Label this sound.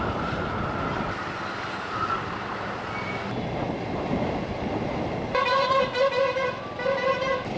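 vehicle horn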